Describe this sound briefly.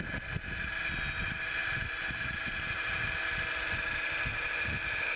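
Caterpillar 966 wheel loader's diesel engine running steadily under load while the loader pushes snow with a snow box.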